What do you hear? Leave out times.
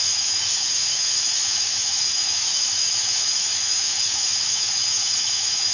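MiG-21UM's turbojet engine running steadily at ground idle: a constant high-pitched whine with hiss.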